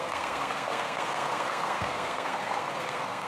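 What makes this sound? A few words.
applause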